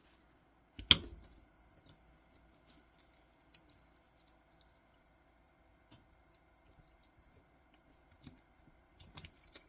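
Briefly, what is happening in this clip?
Metal watch bracelet being handled: scattered light clicks and clinks of its links.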